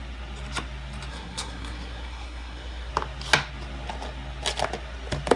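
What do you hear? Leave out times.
Close-miked eating sounds: scattered short clicks and smacks over a steady low hum.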